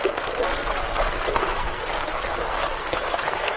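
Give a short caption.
Shallow rocky stream running over and between boulders: a steady rush of water with fine, constant splashing.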